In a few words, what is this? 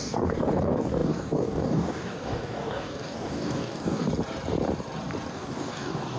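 wind noise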